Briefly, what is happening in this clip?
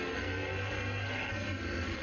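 Late model race car engines running at racing speed, with a constant low rumble.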